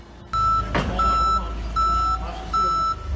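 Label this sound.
forklift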